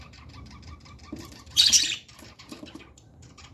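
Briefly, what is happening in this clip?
Caged budgerigars chirping and chattering.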